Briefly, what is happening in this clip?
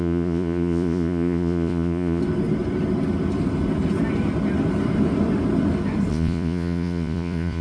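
Cabin noise inside a Boeing 737-700 taxiing on the ground: the steady low rumble of its CFM56-7 jet engines at taxi power.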